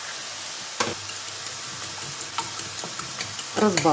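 Sliced mushrooms and onions sizzling steadily in olive oil in a frying pan, while a fork beats eggs in a bowl: a sharp click about a second in, then quick light tapping of the fork against the bowl.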